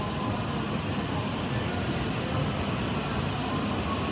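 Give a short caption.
E6 series Komachi shinkansen pulling out of the station, its cars running past the platform with a steady rumble.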